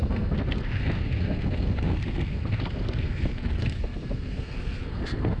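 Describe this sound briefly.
Wind buffeting the microphone of a camera on a mountain bike descending fast, with the knocks and rattle of the bike running over rough, rocky ground.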